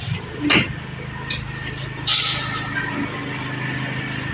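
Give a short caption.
Ceramic floor tiles and tools being handled while tiling.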